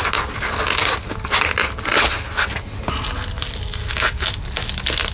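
Gloved hands handling an EVA foam arm piece and pressing its Velcro seam closed: an irregular run of short crinkling, crunching and scratching noises.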